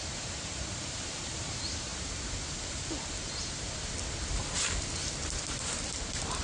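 Forest ambience with a steady low hiss and a faint, short high chirp every couple of seconds; from about four seconds in, a run of sharp crackling rustles and snaps of someone stepping through dry leaves and undergrowth.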